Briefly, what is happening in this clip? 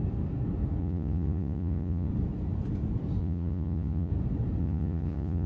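Steady cabin noise of an Airbus A319 on approach, heard from a window seat beside the wing: a deep, even rumble of airflow and its IAE V2500 turbofan engines at approach power.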